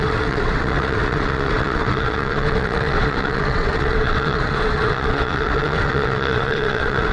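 Benelli TNT 15's 150 cc single-cylinder engine running steadily while riding, with the tyres hissing on the wet road.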